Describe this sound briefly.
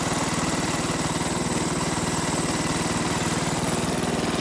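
KTM enduro dirt bike engine idling steadily, with no revving.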